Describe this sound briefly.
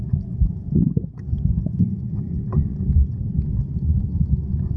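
Muffled underwater ambience heard through a submerged camera.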